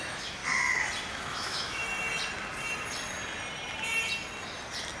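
Outdoor city background noise, steady, with small birds chirping and a crow cawing once about a second in.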